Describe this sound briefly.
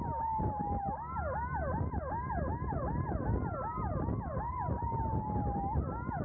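Emergency vehicle sirens sounding together over road rumble.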